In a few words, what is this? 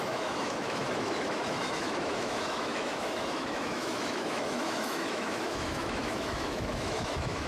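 freight train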